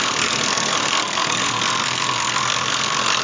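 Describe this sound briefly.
Cordless drill with a 3/4-inch socket running steadily as it drives the screw of a Hensley Arrow hitch's spring-bar jack, tensioning the spring bar.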